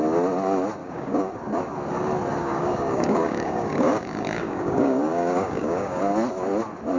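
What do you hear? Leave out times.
Off-road dirt bike engine revving up and falling off again and again under changing throttle, as on a race trail.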